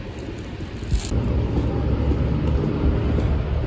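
A faint plastic-bag rustle, then about a second in the sound changes abruptly to a steady low outdoor rumble.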